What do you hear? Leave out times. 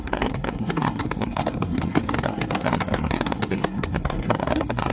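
Fireworks going off.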